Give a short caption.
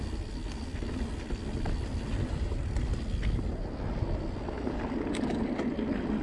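Santa Cruz Blur carbon full-suspension mountain bike riding on dirt singletrack: steady tyre noise over the trail with occasional clatter from the bike over bumps, and a low rumble of wind on the action camera's microphone.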